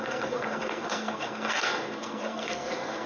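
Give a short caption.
Light clicks and taps of clear plastic cups being slid and set down on a glass stovetop.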